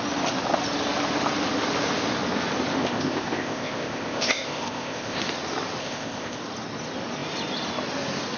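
Freight train's wagons rolling along the track, a steady rumble that slowly fades as the train moves away.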